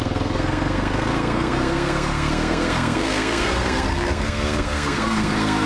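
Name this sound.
motorcycle engine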